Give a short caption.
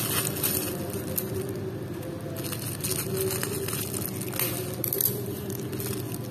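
Plastic bubble wrap crinkling and rustling as it is squeezed in the hands and cut with scissors.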